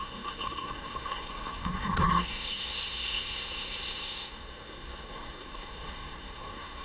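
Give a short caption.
A scuba diver breathing underwater through a regulator.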